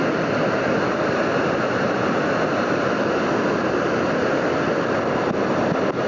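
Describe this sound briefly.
Fast-flowing river water rushing steadily near a waterfall, an even, unbroken sound.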